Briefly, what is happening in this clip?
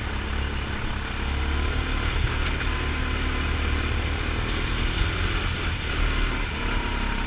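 Go-kart engine running at racing speed, heard from on board, its pitch rising and falling as the kart brakes and accelerates through the corners.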